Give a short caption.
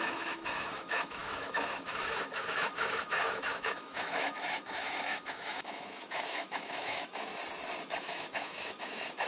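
Long-handled turning chisel cutting into a large log spinning on a wood lathe: a continuous rasping scrape as shavings spray off, broken by many very short gaps.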